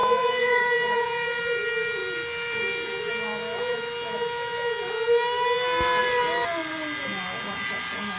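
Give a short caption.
Small handheld rotary tool motor whining steadily as it cuts at an alloy metal fidget spinner stuck on a finger.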